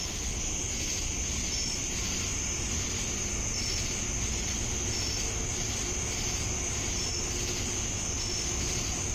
A few minutes of ambiance, mostly crickets and cicadas, at around 10:00 PM on August 10, 2018, recorded in Jamestown, NC with an iPhone 8 and Shure MV88.